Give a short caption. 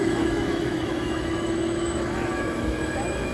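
Radio-controlled model boat motors humming steadily as the boats cruise on the water.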